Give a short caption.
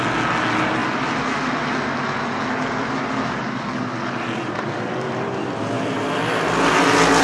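A field of race car engines on a short oval, heard from the grandstand.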